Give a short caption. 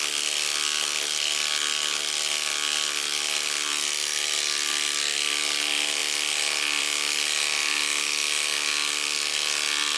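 Milwaukee M18 Fuel and M12 Fuel cordless impact drivers hammering without a break as they back long screws out of a wooden block: a fast, even mechanical rattle.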